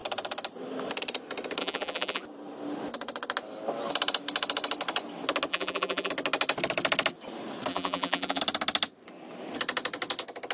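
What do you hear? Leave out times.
Handheld power drill driving screws into a wooden pole railing.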